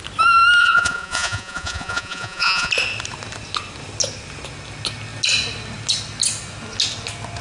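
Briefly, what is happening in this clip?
Baby monkey crying.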